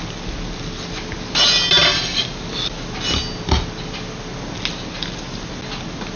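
Diced raw beef being put into a glass bowl on a wooden cutting board: a brief scraping rustle about one and a half seconds in, then a single sharp clink of glass shortly before four seconds, with a few faint ticks after.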